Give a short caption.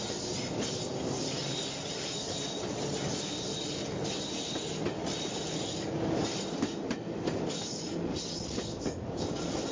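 Wheels of a heritage passenger coach rolling over the track, heard through an open droplight window as a steady rumble.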